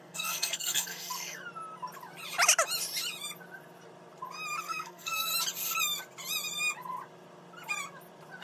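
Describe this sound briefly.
An animal's high whining calls: many short cries that rise and fall in pitch, repeated all through.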